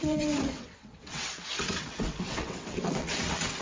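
Foam packing blocks and cardboard being handled while unpacking a boxed microwave: scattered light knocks, taps and rustles. It opens with a short drawn-out vocal 'oh', the loudest sound.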